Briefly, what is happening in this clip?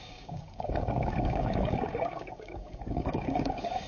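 Scuba breathing through a regulator underwater: a short high hiss of inhalation.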